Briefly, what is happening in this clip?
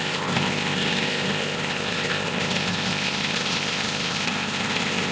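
International Harvester garden tractor's engine running hard and steadily under load as it drags a weight-transfer pulling sled.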